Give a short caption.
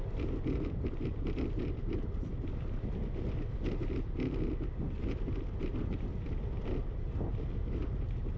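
Wind buffeting the microphone of a camera riding on a moving bicycle, mixed with tyre and road noise: a steady, deep rushing sound with many small rattles and ticks.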